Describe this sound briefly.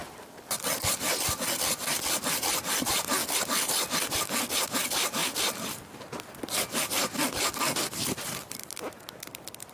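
Hand saw cutting through wood with quick, even back-and-forth strokes, in three bouts with short pauses between them.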